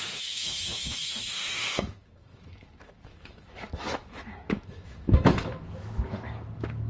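Compressed air hissing loudly through an air chuck into a golf cart tire that has rolled off its bead, a strong blast meant to seat the bead, cutting off abruptly about two seconds in. Scattered clicks and taps follow.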